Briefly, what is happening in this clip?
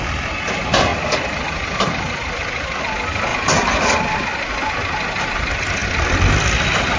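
JCB backhoe loader's diesel engine running steadily as its backhoe bucket digs, with several sharp knocks scattered through.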